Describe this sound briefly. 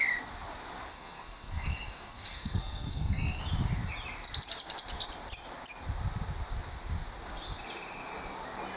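Orange-headed thrush singing: varied whistled phrases with rising and falling glides, broken by pauses.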